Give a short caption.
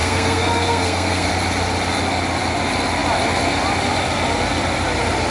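Wheeled log skidder's diesel engine running steadily under load as it drags a large log.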